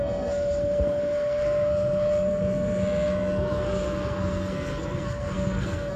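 Electric ducted fan of a Fly Fans JAS-39 Gripen 70 mm RC jet rushing steadily as the model flies by at a distance, with a constant whine underneath.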